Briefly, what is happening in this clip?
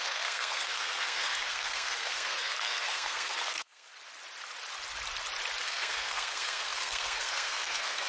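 Steady rush of running water from a small stream pouring over a low cascade.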